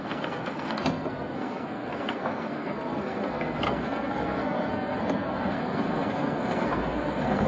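FS E.656 electric locomotive rolling slowly past at close range: a steady mechanical running noise that grows louder, with a few sharp clicks from the wheels on the rails and a deeper rumble coming in near the end.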